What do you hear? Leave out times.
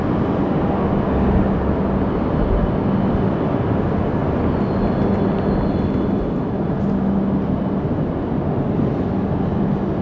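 Steady ambient noise of a large station concourse.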